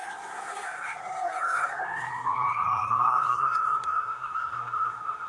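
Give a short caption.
A siren wailing in a slow rise and fall.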